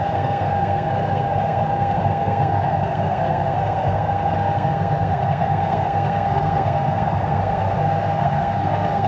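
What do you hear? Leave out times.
John Deere C670i combine harvester running at work in the field.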